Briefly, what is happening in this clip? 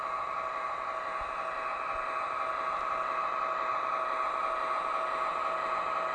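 O scale model diesel locomotive, an MTH ES44AC, running on the layout track: a steady whirring hum that grows slowly louder as it approaches.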